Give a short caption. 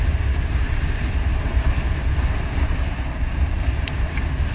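Motorcycle riding at speed: heavy wind buffeting on the microphone over the steady hum of the bike's engine, with a few faint clicks.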